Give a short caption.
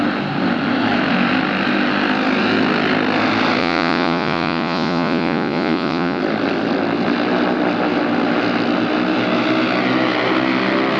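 Several speedway motorcycles' single-cylinder engines racing around the track at full throttle, a dense steady drone.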